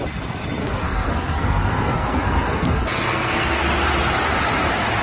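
City street traffic noise: cars passing in a steady wash of road noise. The sound shifts abruptly about half a second in and again about three seconds in.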